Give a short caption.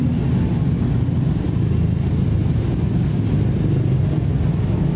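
Street traffic: motorcycle and car engines running, a steady low drone whose pitch rises and falls.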